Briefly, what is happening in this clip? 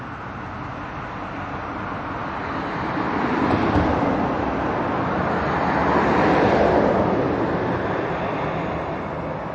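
Passing street traffic.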